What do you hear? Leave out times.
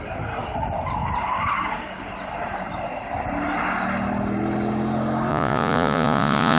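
Corvette ZR1's supercharged V8 lapping a race track.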